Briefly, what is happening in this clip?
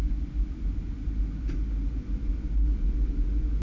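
Steady low rumble of a car being driven, heard from inside the cabin.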